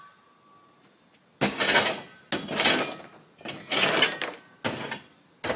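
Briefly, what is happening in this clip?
Steel shovel scooping white rock out of a pickup bed.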